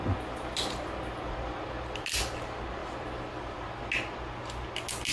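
Cooked crab shell cracking and snapping in the hands as the meat is picked out: a few sharp cracks, the loudest about two seconds in, and a quick run of three near the end.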